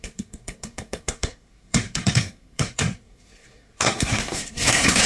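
A fast run of light taps, then a few louder knocks, as flour is knocked out of a plastic measuring cup into a sieve over a plastic mixing bowl. A rustling noise starts about four seconds in.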